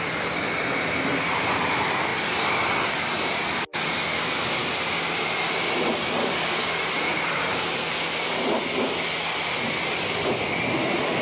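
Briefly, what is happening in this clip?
Pressure washer spraying a steady jet of water onto a car's painted body panels to rinse off dirt, with the pump's motor humming underneath.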